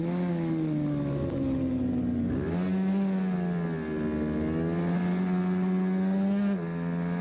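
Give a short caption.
Racing minibike engine heard from onboard, running hard at about 8,000 to 11,000 rpm. Its pitch holds high on the straights, drops each time the bike slows for a corner, and climbs again as it accelerates out, several times over.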